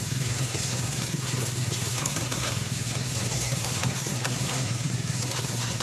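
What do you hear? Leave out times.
Motorcycle engine running steadily while riding over a rough gravel road, with a steady rushing noise over it.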